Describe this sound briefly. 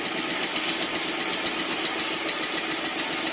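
Mamod TE1 toy steam tractor's small oscillating-cylinder steam engine running fast and even, a rapid steady beat of exhaust chuffs. Its cylinder and port face have just been lapped together, and it runs much improved.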